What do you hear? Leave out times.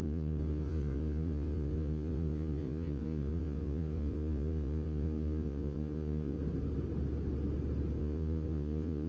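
Steady deep rumble inside the cabin of an Airbus A319-111 in flight, from its CFM56 engines and the airflow, unchanging throughout.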